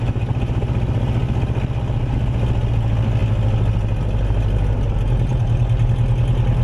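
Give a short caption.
Cessna 172RG's four-cylinder Lycoming aircraft engine being started from cold.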